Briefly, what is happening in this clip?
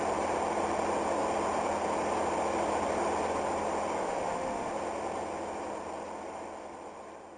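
Bell & Howell 16mm film projector running.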